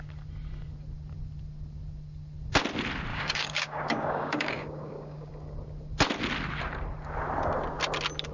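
Two shots from a Marlin Model 1894 lever-action rifle in .357 Magnum, about three and a half seconds apart, each trailed by a rolling echo. Sharper clicks follow each shot as the lever is worked to chamber the next round.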